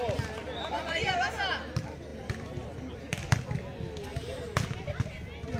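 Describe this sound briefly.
A volleyball being struck by hands during a beach volleyball rally.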